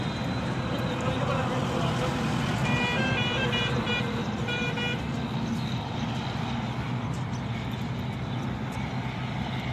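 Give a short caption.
Steady traffic rumble from a nearby elevated highway.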